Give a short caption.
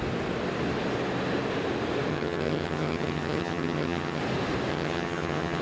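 Locomotive-hauled passenger train rolling slowly through the station, a steady rumble of wheels on rail with a low electric hum.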